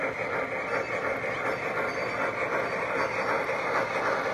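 Model steam locomotive and its train of cars running past on the layout track, a steady rolling and running noise, over the constant chatter of a crowded hall.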